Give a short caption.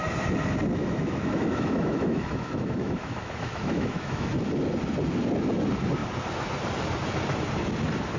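A long container freight train passing close by, its wagons' wheels running steadily over the rails.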